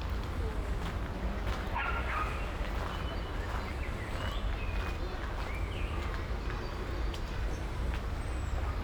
Ascolto il tuo cuore, città. I listen to your heart, city. Chapter LXVIII - Walk in reopened Valentino park in the time of COVID19: soundwalk
"Walk in reopened Valentino park in the time of COVID19": soundwalk
Chapter LXVIII of Ascolto il tuo cuore, città. I listen to your heart, city
Wednesday May 6th 2020. San Salvario district Turin, to reopened Valentino park and back, fifty seven days (but thid day of Phase 2) of emergency disposition due to the epidemic of COVID19
Start at 4:39 p.m. end at 5:36 p.m. duration of recording 56’’40”
The entire path is associated with a synchronized GPS track recorded in the (kmz, kml, gpx) files downloadable here:
Piemonte, Italia, 6 May 2020